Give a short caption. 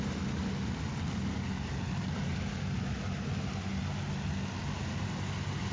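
Kawasaki Brute Force ATV engine revving up and down under load as it churns through deep mud.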